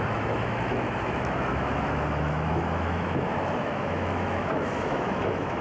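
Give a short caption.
Steady city street traffic noise.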